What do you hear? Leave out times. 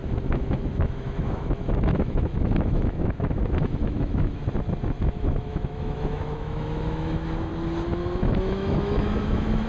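Suzuki GSX-R 1000's inline-four engine under way.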